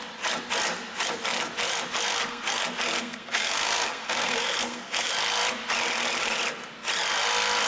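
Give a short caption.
Cordless impact wrench hammering on a rusted, seized bolt of a Toyota 4Runner's transmission cooler line.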